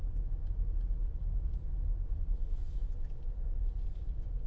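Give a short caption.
Steady low rumble of a vehicle driving along a paved country road, heard from on board.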